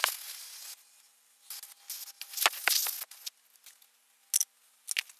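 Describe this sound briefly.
Molding sand being scraped and brushed off the top and rim of a wooden casting flask by hand, in short gritty scrapes and rubs with quiet gaps between, plus a few light clicks.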